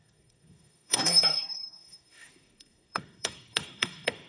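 A single metal clank with a ringing tail about a second in, then light hammer taps, about three a second, seating a cast-iron part onto its dowel pins on a lathe apron.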